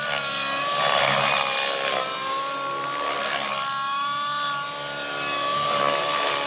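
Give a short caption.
Align T-Rex 700 radio-controlled helicopter in flight, its motor and rotor whine rising and falling in pitch again and again as it swoops and turns.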